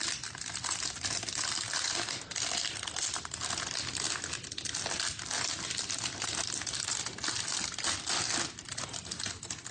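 Clear plastic wrapper of a trading card pack crinkling and tearing as it is worked open by hand, a dense, irregular crackle throughout.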